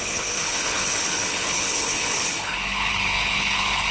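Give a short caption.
Bench grinder running with its wheel rubbing against a metal lighter case pressed into it, cleaning off rust: a steady motor hum under a loud grinding rub.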